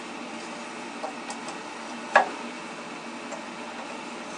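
Light metallic ticks, then one sharper clink a little over two seconds in, as long metal rods (the thermostat rod and the heating-element rods) are slid up into the flange at the bottom of an electric water heater, over a steady background hiss.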